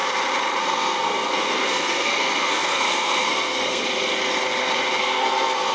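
U.S. Coast Guard MH-65 Dolphin helicopter hovering, its twin turbines and shrouded tail rotor giving a loud, steady whine over the rotor noise.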